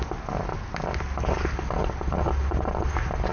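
Steam pulsing out of a homemade steam pipe under the cloth rag wrapped over its end, the rag drumming in quick, irregular taps while the steam gurgles inside.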